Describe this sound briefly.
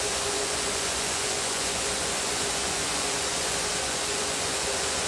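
Soybeans pouring out of a grain truck's raised box into an elevator dump pit: a steady rushing hiss.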